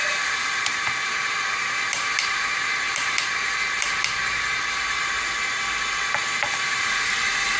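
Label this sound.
keypad buttons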